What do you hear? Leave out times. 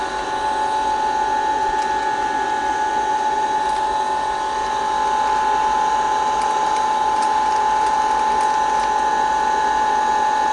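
Steady mechanical whine of a running machine, several held tones at once.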